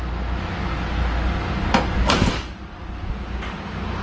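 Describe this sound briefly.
A marker scratching on aluminium sheet as hole positions are marked through a template.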